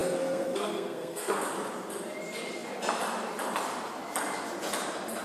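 Table tennis balls clicking off paddles and the table: a string of sharp, irregularly spaced ticks in a hall.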